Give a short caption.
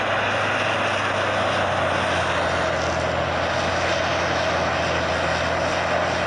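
Caterpillar D8T crawler dozer's six-cylinder diesel engine running steadily under load as it pushes a blade of soil.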